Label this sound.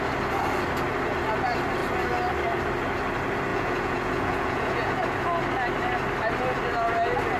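engine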